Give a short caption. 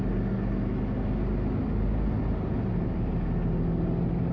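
Mercedes-Benz O530G Citaro C2 articulated city bus under way, heard from inside the passenger cabin: the engine and its Voith D864.6 automatic gearbox hum steadily, the pitch dipping and rising several times as the bus changes speed.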